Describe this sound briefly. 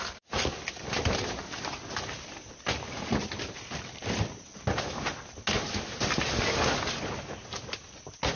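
Irregular knocks, snaps and rustling from hands-on work outdoors, over a steady high insect trill.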